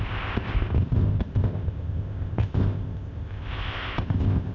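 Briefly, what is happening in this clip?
Aerial fireworks shells bursting: a rapid, irregular series of sharp bangs over a steady low rumble.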